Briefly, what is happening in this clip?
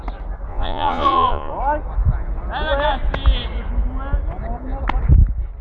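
Players calling and shouting across a baseball field, with a few sharp smacks of a baseball caught in leather gloves.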